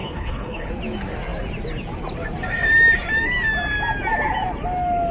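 A rooster crowing once: a long call that starts about halfway through, is loudest at its start and ends lower in pitch. It sits over a background of many short calls from smaller birds.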